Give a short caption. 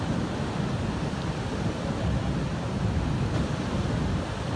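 Steady outdoor rushing noise of wind and churning water, with a low rumble that rises and falls throughout.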